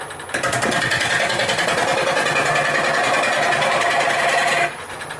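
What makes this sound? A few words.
wood lathe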